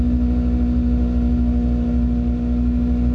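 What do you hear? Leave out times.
BMW S1000RR's inline-four engine running under way.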